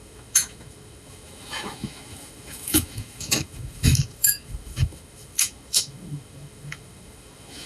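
A few faint, sharp clicks and soft knocks of small objects being handled, including the switching on of a UV black-light flashlight. There are two clicks close together about five and a half seconds in.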